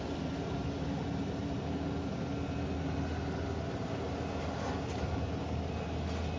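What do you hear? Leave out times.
Heavy truck engine running steadily, a low even drone that does not change in level.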